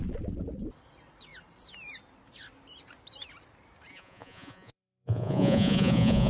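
Small birds chirping in quick high, sweeping calls for a few seconds. After a short silent gap, a lion roars loudly for about two seconds, the loudest sound, then cuts off.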